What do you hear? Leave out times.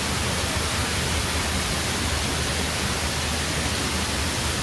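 Steady, even rush of Tempesta Falls, a waterfall cascading down a rock chute.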